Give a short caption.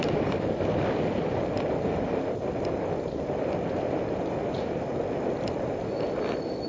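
Wind and tyre-on-asphalt noise from a camera riding on a moving bicycle, with scattered sharp clicks and rattles from the bike and mount.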